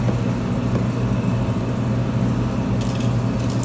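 Steady low mechanical hum throughout, with faint small metallic rattles near the end as steel BBs are poured into the loading port of a Daisy Red Ryder BB gun.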